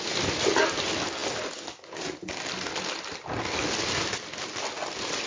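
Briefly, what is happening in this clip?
Clear plastic bag crinkling and rustling as a plastic toy house is worked out of it.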